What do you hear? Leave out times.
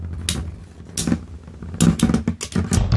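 Two metal Beyblade spinning tops, L-Drago Destroy and Fang Pegasus, whirring low and steady on a plastic stadium floor and clacking against each other.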